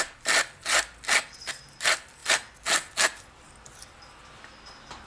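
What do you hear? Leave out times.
A metal spoon stirring a soy-sauce marinade in a ceramic bowl, scraping and rubbing against the bowl.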